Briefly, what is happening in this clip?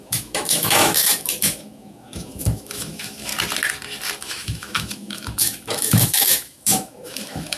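Paper rustling and crinkling as pattern pieces are handled and folded.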